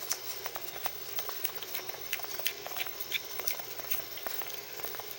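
Cat chewing and crunching an insect it has caught: faint, irregular small clicks and crackles, several a second.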